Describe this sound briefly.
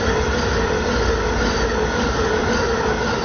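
Amtrak Acela high-speed trainset sounding its horn.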